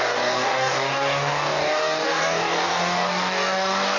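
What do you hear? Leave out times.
Mazdaspeed3's turbocharged 2.3-litre four-cylinder, running through a straight-pipe exhaust, at full throttle on a chassis dyno. The revs climb steadily through the pull.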